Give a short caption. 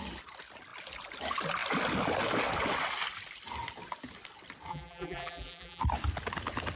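Dogs wading and swimming at a rocky lakeshore, lake water sloshing and splashing around them.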